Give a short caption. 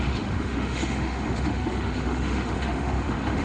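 Crawler bulldozer's diesel engine running steadily, with continuous clanking and rattling from its tracks.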